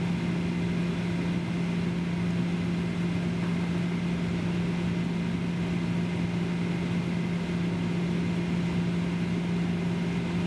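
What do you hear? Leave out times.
Boeing 737-800 airliner heard from inside the cabin on approach: a steady drone of its CFM56-7B turbofan engines and airflow, with a strong, even low hum.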